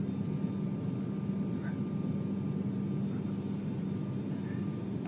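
Steady cabin drone of an ATR 42's twin turboprop engines and propellers during the climb after takeoff, heard inside the cabin, with a strong low hum under it.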